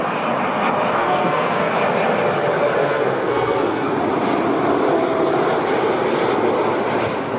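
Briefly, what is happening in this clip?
Jet airliner passing.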